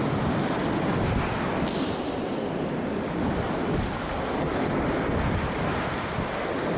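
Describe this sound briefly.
Whitewater rapids rushing and splashing, loud and continuous, swelling and easing unevenly.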